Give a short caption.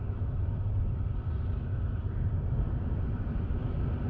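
Steady low engine drone of tug barges' diesel engines passing nearby.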